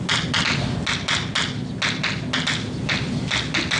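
Chalk writing on a blackboard: an irregular run of sharp taps and clicks, a few a second, as each letter is struck onto the board.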